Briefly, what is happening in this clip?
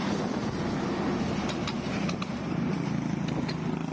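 Road traffic running close alongside: engines and tyres of a large truck and motor tricycles passing on the bridge, a steady dense rumble.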